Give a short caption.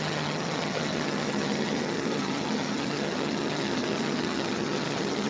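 Caterpillar C15 inline-six diesel generator set running steadily at constant speed, a loud even engine drone with a steady hum.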